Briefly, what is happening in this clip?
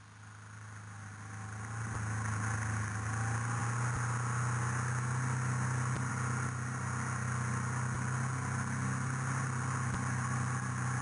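Off-road vehicle's engine running at steady revs, heard from a mount on the vehicle over a rough dirt track.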